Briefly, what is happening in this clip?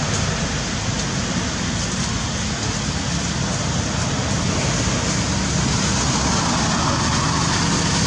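Steady outdoor road-traffic noise, with a low hum and several swells as vehicles pass.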